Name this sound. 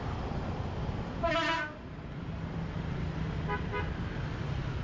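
vehicle horn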